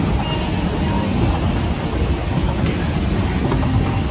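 Busy walk-through ambience: a steady low rumble with faint, indistinct voices of people passing by.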